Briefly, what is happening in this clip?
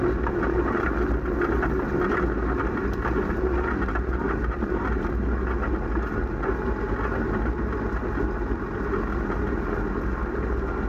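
Willys MB jeep's four-cylinder flathead engine running steadily under load as the jeep is driven up an off-road hill, with a constant noisy rush over it.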